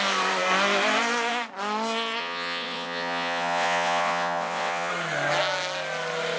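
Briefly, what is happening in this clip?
Rally car engines revving hard through a tight bend.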